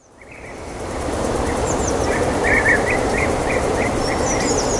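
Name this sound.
birds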